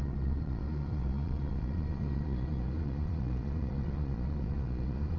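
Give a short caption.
Steady cabin noise of an airliner in flight: a deep, even rumble of the engines and airflow.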